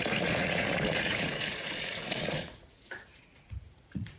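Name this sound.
pouring water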